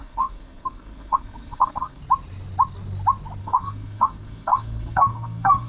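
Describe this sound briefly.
White-breasted waterhen (ruak-ruak) calling. First comes a run of harsh, croaking calls.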